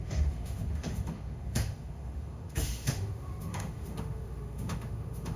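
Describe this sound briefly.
Iyotetsu city tram running on its track, heard from inside the car: a steady low rumble with irregular sharp knocks from the wheels on the rails.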